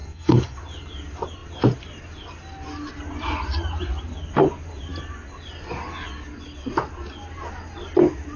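About five sharp knocks spaced a second or more apart, with birds calling faintly in the background.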